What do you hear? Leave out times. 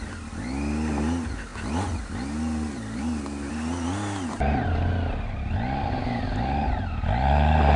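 Motorcycle engine revving up and down again and again as the throttle is worked in short bursts over rough, rutted dirt.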